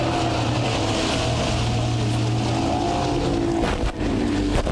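Twin Yamaha 75 hp outboard motors of an inshore lifeboat running under way, a steady engine note whose pitch shifts about three seconds in, over wind buffeting the microphone and water noise. A few short knocks near the end.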